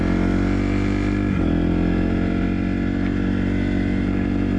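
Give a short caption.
Small dirt bike's engine running while being ridden, its pitch stepping up and down several times with throttle and gear changes.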